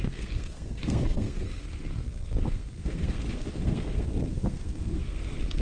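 Mountain bike riding fast down a dirt and gravel trail: wind buffeting the camera microphone over the rumble of tyres on the loose surface, with short knocks and rattles from the bike over bumps.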